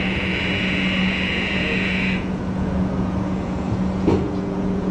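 An amusement ride's start warning buzzer sounding and cutting off about two seconds in, over a steady low hum.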